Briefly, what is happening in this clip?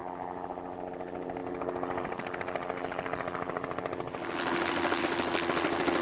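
Helicopter flying overhead with a sling load on a long line: a rapid, even rotor beat over a steady engine tone.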